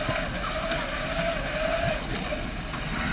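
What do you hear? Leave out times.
UAZ off-road jeep's engine running while the vehicle sits stuck in a stream crossing, its note steady but wavering slightly up and down.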